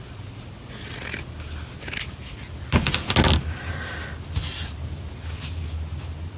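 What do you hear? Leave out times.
Fabric scissors cutting scraps of quilting fabric.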